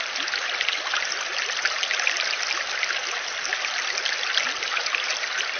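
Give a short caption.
Aquarium water bubbling and trickling steadily, a dense patter of tiny bubble pops from the tank's aeration.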